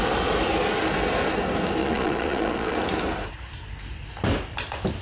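Handheld gas blowtorch flame hissing steadily, then shut off and dying away about three and a half seconds in. About a second later comes a sharp knock, the loudest sound here, followed by a few light clicks.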